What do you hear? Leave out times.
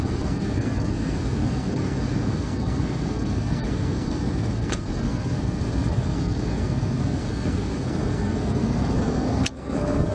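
Passenger train coaches rolling past at close range.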